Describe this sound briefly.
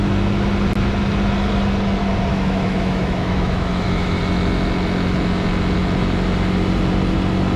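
Honda CB300R's single-cylinder engine running steadily under way, its pitch drifting slowly up and down with the throttle, over steady wind rush.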